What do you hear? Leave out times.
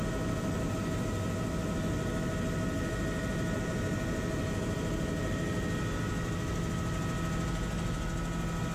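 Helicopter in level flight heard from inside the cabin: a loud, steady engine and rotor noise, a low rumble with several steady whining tones above it.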